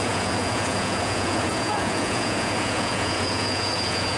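Heavy rain hissing down while a loaded fuel tanker truck crawls through floodwater, its engine a low hum under a steady high-pitched brake squeal.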